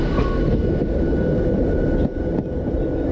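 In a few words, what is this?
train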